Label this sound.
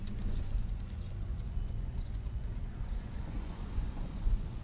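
car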